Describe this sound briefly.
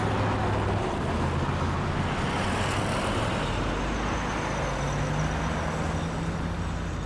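City street traffic: car and heavier vehicle engines running and idling in a steady low rumble.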